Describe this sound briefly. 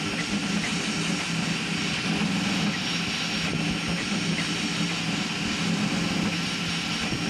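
Crossed-gantry 3D printer printing at high speed: the motors' buzz wavers constantly with the toolhead's rapid moves, over a steady rushing of the part-cooling blower fan.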